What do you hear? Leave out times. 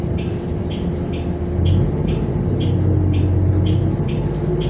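Cabin sound of a New Flyer XN40 natural-gas city bus pulling away from a traffic light.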